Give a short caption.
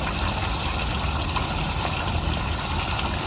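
Steady trickle of water running over the stones of a rocky stream bed, with a low rumble underneath.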